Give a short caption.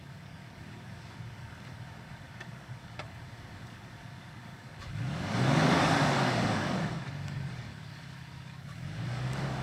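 2020 Toyota Tacoma TRD Off-Road pickup's engine running under load as the truck drives out of soft sand.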